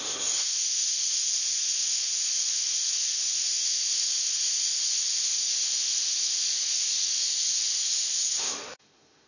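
Pressure cooker whistle blowing: steam escaping under the weighted valve in a loud, steady hiss as the cooker reaches full pressure. It starts about half a second in and cuts off abruptly near the end.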